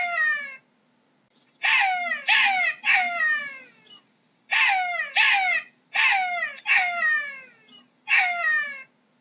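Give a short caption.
Jackal calling in repeated bouts, each bout a quick run of four or five high yelps that each fall steeply in pitch.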